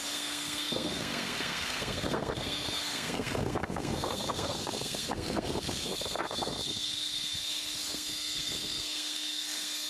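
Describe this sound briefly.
WEN 5662 13.5-amp electric snow thrower running with a steady motor whine.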